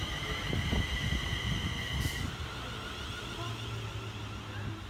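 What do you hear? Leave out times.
Class 350 Desiro electric multiple unit running past along the platform.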